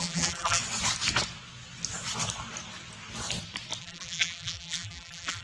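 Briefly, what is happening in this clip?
Macaques calling in short, noisy bursts, with many sharp clicks and knocks in between.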